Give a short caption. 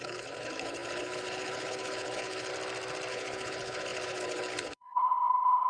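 A click.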